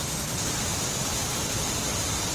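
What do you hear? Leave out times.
Steam locomotive standing still, hissing steadily: an even hiss with no chuffing, whistle or change in level.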